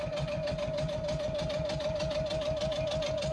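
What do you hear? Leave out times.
The onboard air compressor of a Pacific Electric 'Blimp' interurban electric car running, with a fast, steady pulse over a hum and a steady whine, growing louder through the stretch.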